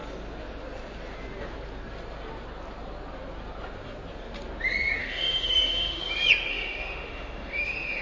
moers, moers festival, tent atmo and announcement - moers, moers festival, fred frith - cosa brava and final applaus
soundmap nrw - social ambiences and topographic field recordings
Moers, Germany, 4 June 2010